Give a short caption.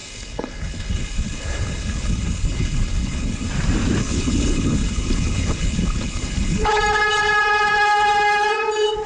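Mountain bike tyres rumbling over a dirt trail.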